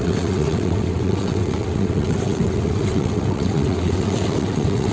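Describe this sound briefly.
Outrigger fishing boat's (bangka's) engine running steadily at constant speed, a low, unchanging drone, with water and wind noise.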